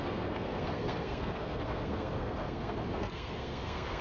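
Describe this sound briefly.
Wind rushing over the microphone and road noise from a Honda Grazia 125 single-cylinder scooter ridden at speed, a steady roar.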